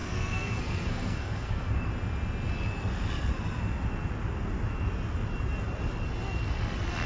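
FW450 H1 electric 450-size RC helicopter flying at a distance: a thin, steady whine of its motor and rotors that swells and fades. Wind rumbles on the microphone underneath.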